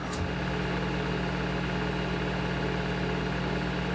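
A faint, steady low hum.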